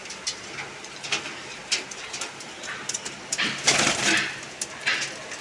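Indian ringneck parakeets making faint, short calls, a few brief sounds about a second apart, with a louder burst about three and a half seconds in.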